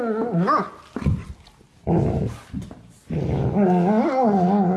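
Sable German Shepherd play-growling while wrestling, in drawn-out growls that waver in pitch: one at the start, short ones around one and two seconds in, and a long one from about three seconds in.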